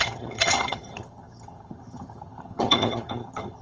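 Crockery and utensil clinks as roasted cashews, raisins and spice powder are tipped off a plate into a saucepan: a few sharp clinks in the first second and another cluster around three seconds in.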